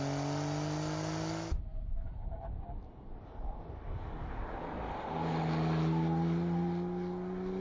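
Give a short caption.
A Porsche 911 Carrera GTS's 3.0-litre twin-turbo flat-six accelerating hard, its note climbing again and again and dropping back at each upshift.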